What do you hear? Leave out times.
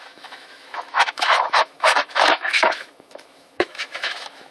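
Brown cardboard mailer being torn open by hand: irregular bursts of ripping, crinkling paper and cardboard with sharp crackles and clicks, coming in clusters with short pauses.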